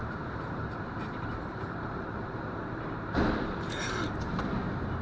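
Steady road and engine noise heard from inside a moving car on a motorway. About three seconds in there is one sudden loud thump, followed briefly by a higher rattle.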